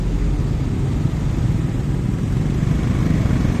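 Motorcycle engine running steadily at low speed in slow stop-and-go traffic: a continuous low rumble with no sharp changes in pitch or level.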